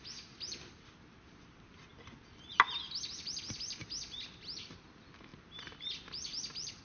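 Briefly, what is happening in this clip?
A songbird singing in repeated phrases, each a rapid run of falling notes, two of them opening with one long held whistle.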